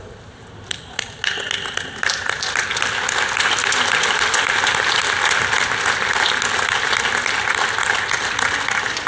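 Audience applause that begins with a few separate claps about half a second in and fills out into steady clapping, with some sharp close claps standing out, until it dies away near the end.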